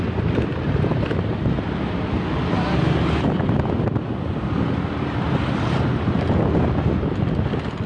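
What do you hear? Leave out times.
Wind buffeting the microphone on a moving motorcycle, over the steady running of the bike's engine and road noise.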